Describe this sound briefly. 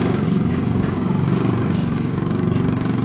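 An engine running steadily.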